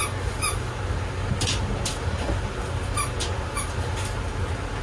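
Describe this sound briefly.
Small-room kitchen sounds.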